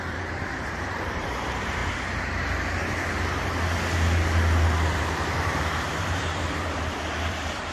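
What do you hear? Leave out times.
Rain falling with road traffic on wet streets.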